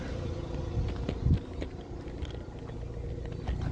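A 2006 Mazda RX-8's 1.3-litre twin-rotor rotary engine idling with a low, steady hum. A single thump of the phone being handled sounds about one and a half seconds in.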